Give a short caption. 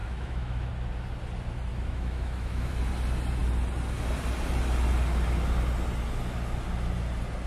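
Diesel engines of tractor-trailers running, with road noise as semi trucks pull past.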